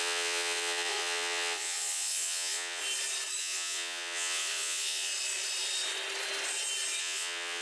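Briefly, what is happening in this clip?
Benchtop table saw cutting tenons in hardwood, the motor whining steadily as the blade works through the wood.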